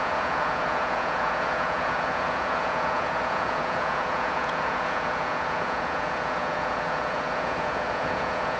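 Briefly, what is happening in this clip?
Scania K230UB bus's rear-mounted nine-litre five-cylinder diesel engine running steadily under way, heard inside the passenger cabin with road and tyre noise and interior rattles. The pitch holds level, with no gear changes or revving.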